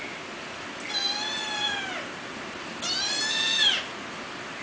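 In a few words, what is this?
kitten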